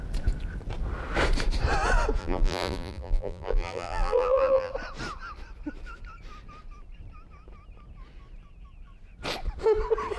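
Men trying to whistle through mouthfuls of dry saltine crackers: breathy puffs, spluttering and laughter, then a thin, wavering whistle of short warbling notes that lasts about four seconds and drifts slightly down, ending in a burst of laughter.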